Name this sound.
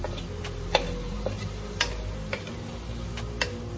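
spatula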